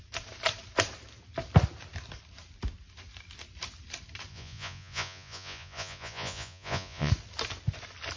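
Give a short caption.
Heavy firewood rounds tumbling down a steep, brushy slope: irregular knocks and crackling of brush, broken by several heavy thuds as the rounds hit the ground.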